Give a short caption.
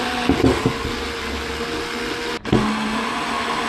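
Small cordless electric screwdriver running in bursts as it undoes screws to take a foam RC plane's wing apart. It gives a steady motor whine.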